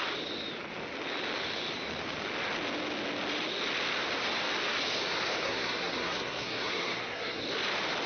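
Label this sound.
wind noise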